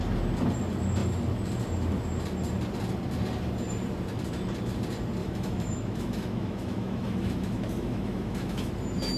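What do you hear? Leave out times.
Scania K320 articulated bus's diesel engine running, with drivetrain and road rumble, heard from the driver's cab.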